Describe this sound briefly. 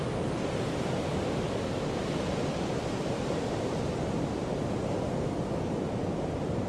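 Caribbean Sea surf breaking and washing up a sandy beach: a steady rushing roar of waves that swells a little now and then as bigger breakers come in.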